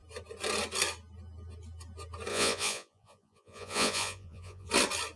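Knife tip scraped along the rows of holes of a metal box grater, in about five short rasping strokes at uneven intervals, loosening lemon zest caught in the grater.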